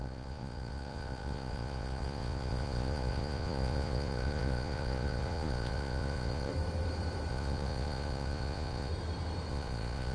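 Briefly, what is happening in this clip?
Wheeling and Lake Erie diesel freight locomotive 7019 working a train of rock hopper cars, with a steady low rumble.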